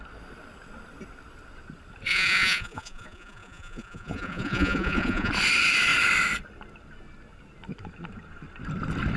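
Scuba diver breathing underwater through a regulator, recorded by a GoPro in its housing: two loud rushes of air and bubbles, about two and five and a half seconds in, with low bubbling between them.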